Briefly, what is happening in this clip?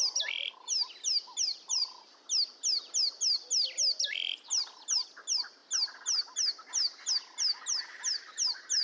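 Small birds chirping.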